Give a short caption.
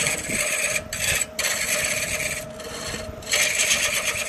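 Woodturning gouge cutting a spinning wooden cylinder on a lathe: a continuous rough scraping hiss of shavings tearing off, broken by many short pauses, over a steady hum.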